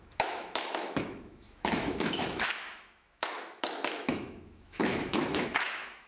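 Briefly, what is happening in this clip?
Group body percussion: hand claps and foot stamps on a hard floor, played in short rhythmic phrases with brief gaps between them. Each strike rings on in a hard-walled room.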